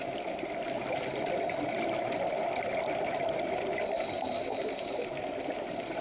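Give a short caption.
Scuba diver breathing through a regulator, heard underwater.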